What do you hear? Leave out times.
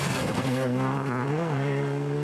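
Rally cars driven flat out past the spectators, one clip after another: engines revving high and dropping back with each gearshift and lift.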